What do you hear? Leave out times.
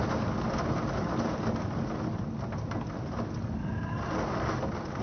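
Heavy rain and wind in a thunderstorm.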